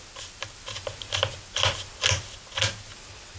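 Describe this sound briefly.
Screwdriver working a T25 Torx screw out of a string trimmer's plastic engine housing.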